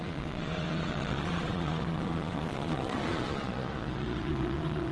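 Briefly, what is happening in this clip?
Large farm tractors' diesel engines running steadily while hauling silage trailers.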